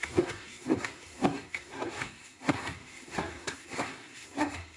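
Puffed rice being stirred with a metal knife blade in a large plastic tub, mixing in chutney: a rhythmic rustling scrape, about two strokes a second.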